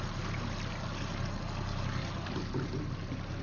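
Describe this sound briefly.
Tiller-steered outboard motor running steadily at slow trolling speed, a constant low drone with water noise from the hull.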